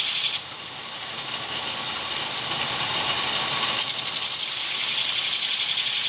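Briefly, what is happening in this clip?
Belt grinder grinding a steel knife blank cut from a circular saw blade.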